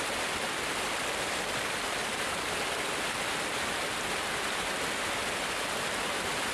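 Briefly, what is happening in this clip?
Water falling over a small cascade in a stream: a steady, even rush of splashing water.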